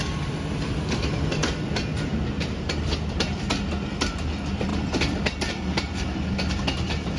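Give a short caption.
Passenger train coaches rolling past close by: a continuous rumble of wheels on rail.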